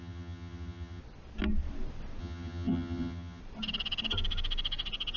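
Baltimore oriole giving its rapid, dry rattling chatter for under two seconds past the middle, after two sharp knocks on the metal feeder.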